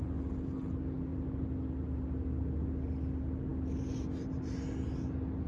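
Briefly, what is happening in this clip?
Airliner cabin noise at cruise: a steady drone of engines and rushing air with a constant low hum.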